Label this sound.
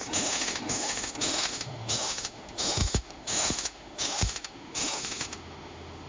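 ratchet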